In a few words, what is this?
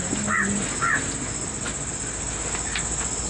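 ladle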